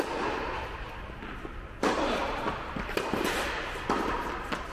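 Tennis rally: sharp racket-on-ball hits and ball bounces, about half a dozen, the loudest about two seconds in, each ringing on in the echo of a large indoor tennis hall.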